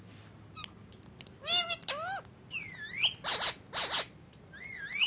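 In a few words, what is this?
parakeet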